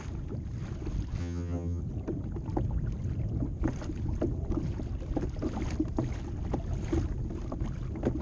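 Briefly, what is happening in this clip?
Wind buffeting the microphone over a low rumble of water against a moving Hobie fishing kayak's hull, with frequent irregular small knocks and slaps from choppy waves.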